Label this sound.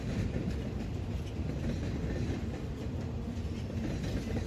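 freight train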